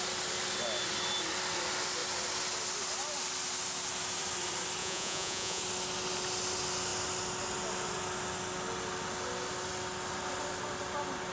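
Fiorentini ride-on floor scrubber-dryer running: the steady rushing whine of its suction motor with a constant hum under it, growing a little quieter over the last few seconds as the machine drives away.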